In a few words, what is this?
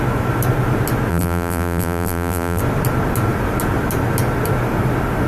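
lab equipment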